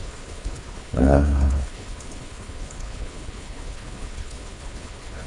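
A few sparse, faint clicks of a computer mouse, with a man saying a drawn-out 'uh' about half a second in.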